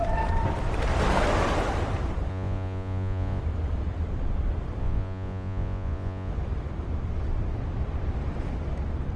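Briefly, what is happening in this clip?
Waves washing at the river shore, with a low steady rumble of wind underneath.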